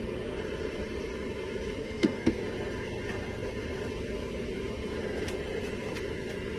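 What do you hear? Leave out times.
Noodles being cooked in a steel pot of boiling water, with a steady low rumble of background noise.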